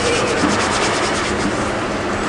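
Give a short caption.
Hands being rubbed together against a steady background hiss, starting after a brief silence.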